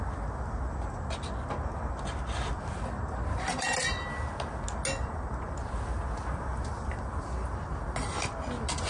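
Dishes and metal utensils clinking and clattering in scattered sharp knocks. The loudest is a quick double clink about four seconds in, with a short ring.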